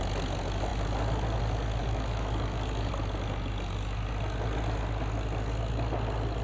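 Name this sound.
crawler tractor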